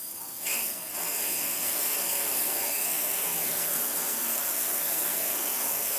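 Oxy-acetylene welding torch: a short burst about a second in, then a steady, loud gas hiss as the flame burns with oxygen mixed in, cutting off suddenly near the end.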